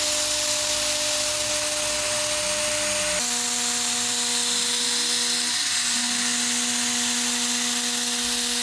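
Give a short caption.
CNC router spindle whining at a steady pitch while cutting and engraving brass. The pitch and the machining noise change abruptly several times.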